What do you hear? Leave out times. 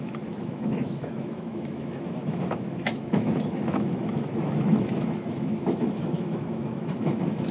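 Inside a JR 185 series electric train while running: a steady low hum with the wheels clattering over the rails.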